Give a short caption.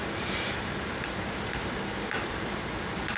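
A handful of light, sharp clicks and taps at uneven intervals from gloved hands handling a tumbler and small supply containers on the work table, over faint room hiss.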